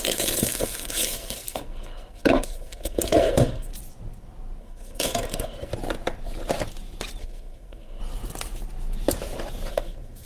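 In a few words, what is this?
plastic wrap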